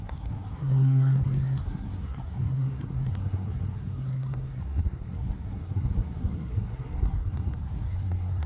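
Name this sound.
vehicle engine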